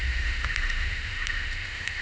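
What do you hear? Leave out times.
Amtrak passenger cars rolling past close by: a low pulsing rumble of steel wheels on rail with a steady high ring and scattered sharp clicks.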